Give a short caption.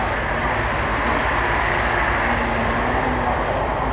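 Engine of a modified off-road competition vehicle running hard under load as it drives through deep snow.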